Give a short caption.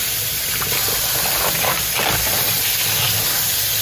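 Kitchen tap trickling into a plastic basin of water in a steel sink, with faint clicks and scrubbing as crab shells are brushed with a toothbrush.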